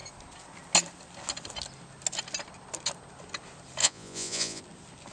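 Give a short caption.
Scattered metallic clinks and knocks of chain, hooks and a cant hook against steel and wood as a log is rolled and hooked under a steel log arch, over a low steady hum.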